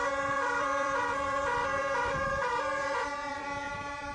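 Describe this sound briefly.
Horns blowing.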